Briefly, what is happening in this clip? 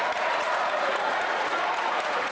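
Basketball game sounds in a large, echoing gym: steady crowd chatter, a basketball bouncing on the hardwood floor and short sneaker squeaks.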